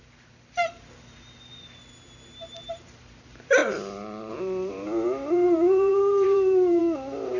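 Basset hound howling: a sharp yelp about three and a half seconds in, then a long howl that rises and falls in pitch for about three seconds, and a shorter wavering howl near the end.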